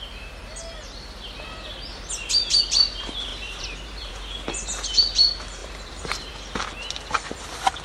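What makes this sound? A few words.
bird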